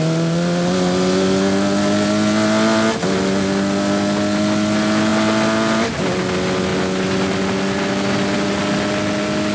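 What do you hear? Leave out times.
Sports 2000 racing car's engine heard onboard.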